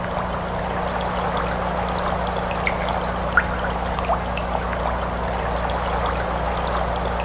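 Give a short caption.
Steady rush of running water with faint, irregular ticks scattered through it, over a low steady electrical hum.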